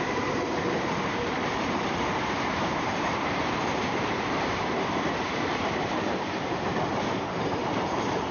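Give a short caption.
Electric freight locomotive and a long container train running past on the main line.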